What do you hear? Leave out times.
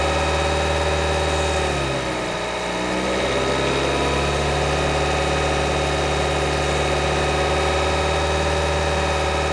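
Direct-injection (GDI) car engine running steadily above idle while intake cleaner is sprayed into the intake ahead of the throttle plate.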